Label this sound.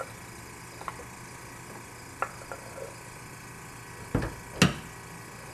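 refrigerator compressor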